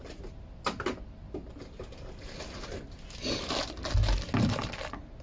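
Clear plastic bag crinkling as it is handled, with a few light clicks and a low thump a little after three and a half seconds in.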